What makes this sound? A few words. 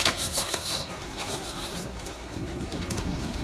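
cat eating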